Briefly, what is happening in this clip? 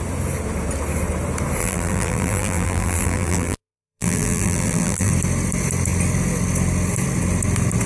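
An engine running steadily with a low, pulsing hum.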